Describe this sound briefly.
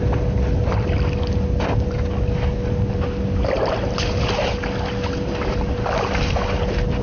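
A herd of African elephants walking past.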